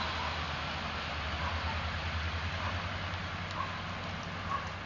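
Passenger coaches rolling past and fading away, wheels running on the rails with a low hum that dies down about halfway through, over a steady hiss of rain.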